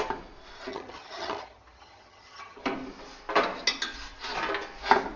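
Socket ratchet being worked on a bolt in a steel radiator support, giving irregular metallic clicks and clanks that grow busier about halfway through.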